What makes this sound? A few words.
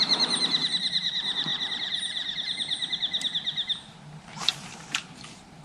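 bird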